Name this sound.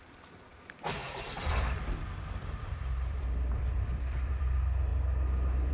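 pickup truck engine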